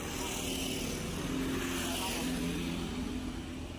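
A motor vehicle passing close by: its engine and road noise swell to a peak about two seconds in and then fade, over a steady low traffic rumble.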